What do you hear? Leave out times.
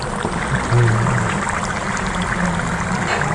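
Spring rolls deep-frying in hot oil in a wok: a steady bubbling sizzle with fine crackles. The rolls are golden brown and done.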